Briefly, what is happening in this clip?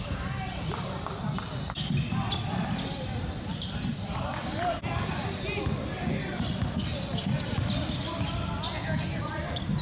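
Basketball game sounds in a large gym: the ball bouncing on the hardwood court, repeatedly throughout, under a steady mix of voices from players and spectators.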